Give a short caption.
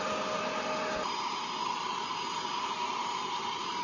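Wet-extraction vacuum running steadily with a motor whine as its hand nozzle is drawn over fabric car-seat upholstery. The pitch and level change abruptly several times.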